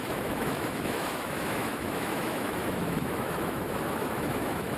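Rushing air over the microphone of a GoPro riding on an Easy Star II RC plane in flight: steady, loud wind noise.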